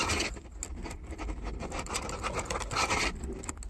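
Wire being twisted and coiled by hand around a glass test tube: faint scratching and rubbing of the wire with small clicks, in two spells, at the start and again about two seconds in.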